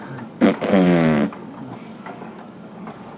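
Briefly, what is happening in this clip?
Short non-word vocal noises.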